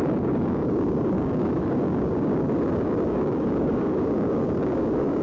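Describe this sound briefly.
Robinson R22 helicopter in flight, heard from inside the cabin: a steady, unbroken drone of engine and rotor noise.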